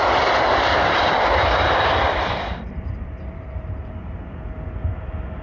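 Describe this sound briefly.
Turbofan engines of a Bombardier CRJ regional jet on its takeoff roll.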